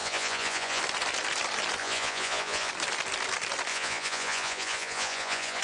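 Audience applauding: dense clapping from a large crowd.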